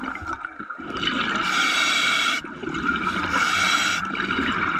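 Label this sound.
water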